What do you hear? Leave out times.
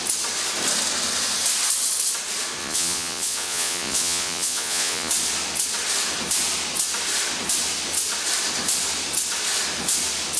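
Dowel basket side frame welding line running: a steady, rapid run of knocks from the machine's working strokes over a constant hiss.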